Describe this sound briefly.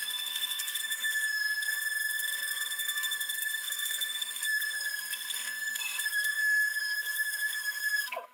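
Random orbital sander running with a steady high whine as it sands a plywood axe handle.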